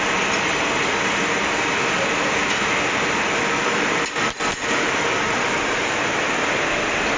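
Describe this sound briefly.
A steady, loud rushing noise runs throughout, with a few brief metal clinks and knocks as steel tiller blades are handled and fitted onto a rotary tiller's rotor shaft.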